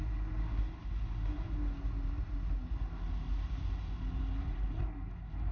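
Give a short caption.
Personal watercraft engine running at speed, its pitch rising and falling several times, over a steady rush of churned water.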